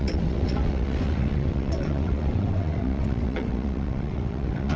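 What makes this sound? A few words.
vehicle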